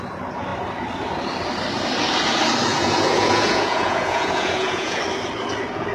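Steady vehicle and engine noise that swells to its loudest about two and a half to three and a half seconds in, with a rising hiss, then eases off.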